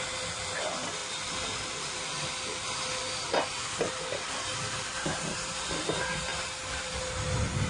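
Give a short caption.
Handheld die grinder running steadily with a small bit against the Honda CD Dawn's aluminium engine case, polishing it.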